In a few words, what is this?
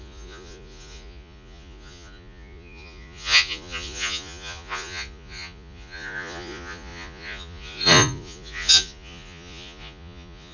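utility knife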